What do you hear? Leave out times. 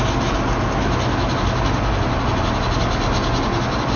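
A wide paintbrush spreading black acrylic paint over the painting surface in horizontal strokes: a soft, steady scratchy rubbing.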